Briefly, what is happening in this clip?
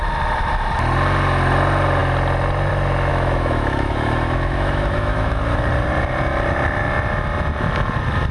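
Motorcycle engine running while riding on the road, with steady wind rush on the microphone.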